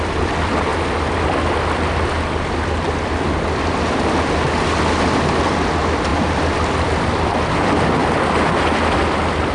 At the beach, sound of the Waves
Zoom H2n MS+XY